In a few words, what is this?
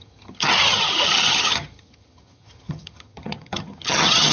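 power drill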